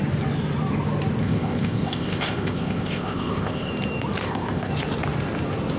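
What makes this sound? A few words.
outdoor ambience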